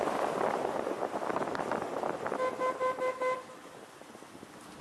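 A car horn sounds one steady note for about a second, some two and a half seconds in, over rough wind buffeting on the microphone of a moving camera. The wind noise drops away sharply just after the horn.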